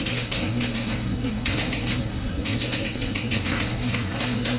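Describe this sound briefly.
Kittens' claws scrabbling and catching on a carpeted climbing wall as they climb: a run of quick scratchy ticks over a steady low hum.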